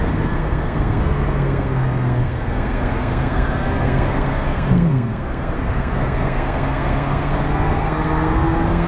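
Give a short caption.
Triumph Speed Triple 1200 RS inline three-cylinder engine under way, its note rising and falling repeatedly as the rider opens and closes the throttle through the bends, over steady wind rush.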